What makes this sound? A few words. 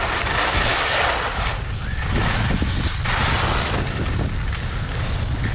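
wind, skis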